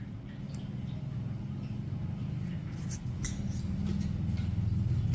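A few sharp clicks of nail nippers snipping at the edge of a toenail, the loudest a little past halfway, over a steady low hum.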